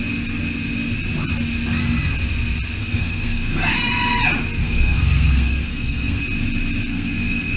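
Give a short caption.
DMG DMU 65 monoBLOCK five-axis CNC machining centre milling an aluminium block under flood coolant: a steady high whine of the cutting over a low rumble and coolant spray.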